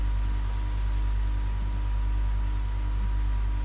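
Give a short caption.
Steady low electrical hum and buzz from the recording chain, with a faint steady tone and hiss over it.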